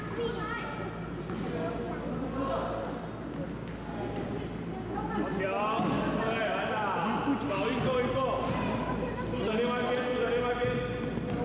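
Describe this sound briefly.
Basketball dribbling and bouncing on a wooden gym floor, with shoes squeaking and voices shouting through much of it, echoing in a large hall.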